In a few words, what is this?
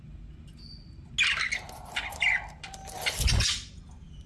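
budgie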